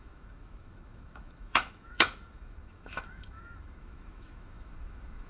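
Knife work on a branch laid on a wooden chopping block: three sharp knocks as the blade is struck into the wood, two loud ones close together about one and a half seconds in and a lighter one a second later.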